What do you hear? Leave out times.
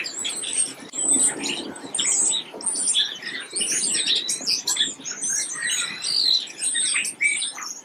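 A chorus of small songbirds, house sparrows and house finches, chirping continuously: many short, high chirps and quick falling notes overlapping, with hardly a gap.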